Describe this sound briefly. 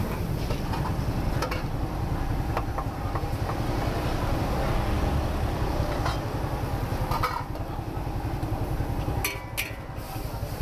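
Mee goreng stir-frying in a large wok: sizzling over a steady low rumble, with the metal spatula clinking and scraping against the wok now and then.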